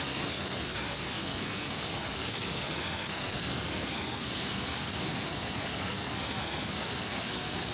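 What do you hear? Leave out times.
Dam outflow water gushing out of a sluice outlet and rushing, white and churning, down a stone-lined channel: a steady, unbroken rush of water.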